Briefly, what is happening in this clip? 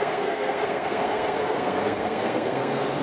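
81-717/714 metro train standing with a steady hum.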